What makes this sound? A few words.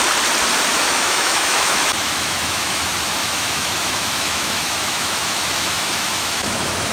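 water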